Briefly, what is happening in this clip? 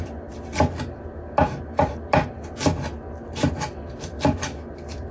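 Kitchen knife dicing red bell pepper on a wooden cutting board.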